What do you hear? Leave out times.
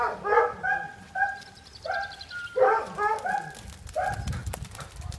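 Dogs barking during play.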